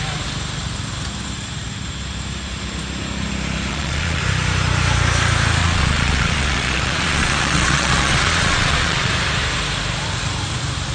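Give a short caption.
Road traffic passing.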